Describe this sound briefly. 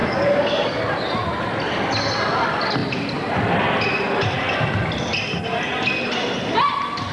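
A basketball being dribbled on a hardwood gym floor during play, with short high sneaker squeaks and indistinct voices of players and spectators in a reverberant gym.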